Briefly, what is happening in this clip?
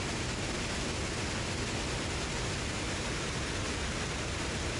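Rushing water at a river's spring source: a loud, steady, unbroken rush.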